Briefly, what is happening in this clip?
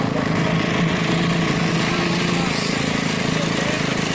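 Site machinery engine running steadily during a concrete slab pour, with workers' voices calling out over it.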